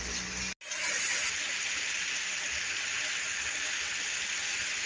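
Jackfruit and fried anchovies sizzling steadily in a wok on the stove, an even soft hiss. The sound breaks off briefly just under a second in, then resumes unchanged.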